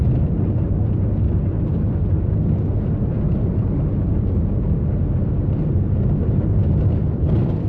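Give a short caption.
City bus running, heard from inside the passenger cabin: a loud steady low rumble of engine and road noise, with a few brief clatters.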